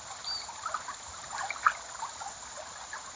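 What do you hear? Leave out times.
Evening chorus of crickets: a steady high-pitched trill, with a dense scatter of short clicks and ticks beneath it and an occasional faint high chirp.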